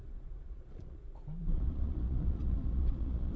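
Car engine and road rumble heard from inside the cabin while driving: a steady low drone, quieter at first, then stepping up abruptly about one and a half seconds in, with a faint steady engine hum.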